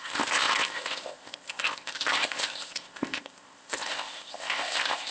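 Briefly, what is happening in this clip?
Live climbing perch flapping and splashing in a shallow tub of water, irregular wet slaps and sloshes.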